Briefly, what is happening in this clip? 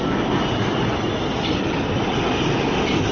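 An R68A subway train running into the station.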